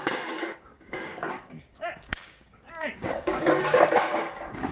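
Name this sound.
cap gun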